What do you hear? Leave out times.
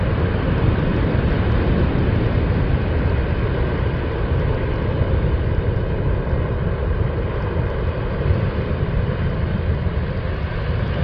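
Small ocean waves breaking and washing up a sandy beach.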